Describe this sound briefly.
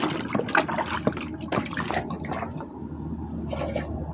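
Hands sloshing and splashing vegetables (green onions, carrots, tomatoes, potatoes) in a plastic bucket of water, in irregular splashes with water running off.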